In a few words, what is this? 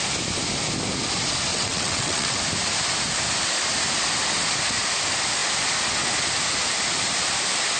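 waterfall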